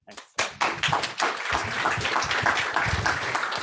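Audience applauding, many hands clapping, starting about half a second in.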